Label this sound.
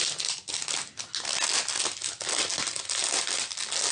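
plastic bag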